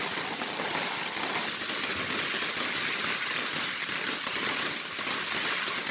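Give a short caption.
Fireworks display.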